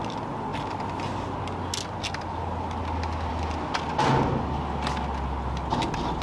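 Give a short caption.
Short knocks and rattles of a long-handled landing net being handled against a brick wall.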